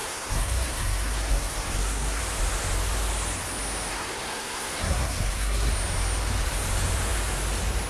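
KingTech K-310G model jet turbine running on a test stand: a loud, steady rush of exhaust with a thin, high turbine whine above it.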